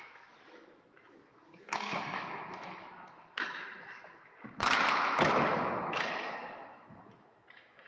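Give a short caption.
Ice hockey goalie drill.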